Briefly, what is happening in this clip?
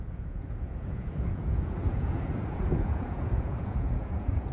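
Steady outdoor noise with an irregular low rumble on the microphone.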